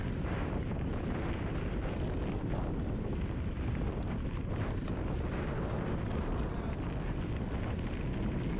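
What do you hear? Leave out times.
Steady wind rush buffeting the microphone of a camera on a mountain bike ridden on a cross-country trail, mixed with many short jolts and rattles as the bike bounces over rough ground.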